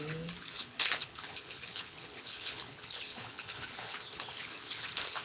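Artificial pine garland and a pinecone crackling and rustling as they are handled and pulled apart by hand, with many small irregular clicks and crinkles. A brief low hum sounds at the start.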